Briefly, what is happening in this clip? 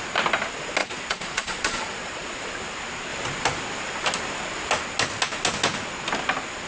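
Hammers nailing split-bamboo floor slats onto a bamboo frame: quick, irregular runs of sharp taps and knocks with short pauses between them, over a steady high hiss.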